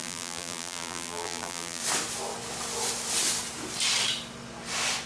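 Dry raffia being handled and pulled through to tie onto a fabric blind: a string of short rustles and swishes, the loudest about four seconds in, over a faint steady hum.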